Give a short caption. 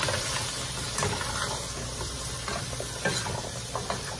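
A spatula stirring chopped onions, celery and carrots sautéing in a pan, with scattered clicks and scrapes of the spatula against the pan over a steady sizzle.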